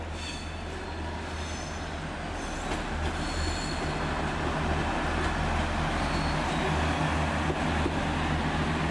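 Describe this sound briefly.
Trains passing through a station.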